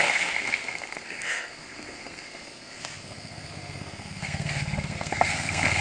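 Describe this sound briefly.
Two short rushes of noise.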